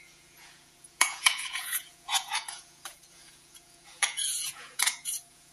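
Light, irregular clinks and scrapes of a mixer-grinder jar against a small ceramic bowl as thick ground green chutney is emptied out of the jar into the bowl. A knock at the very start as the bowl is set down on the counter.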